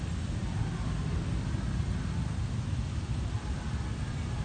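Steady wind buffeting on the microphone, a fluttering low rumble, over an even hiss of water splashing from the pond's aerators.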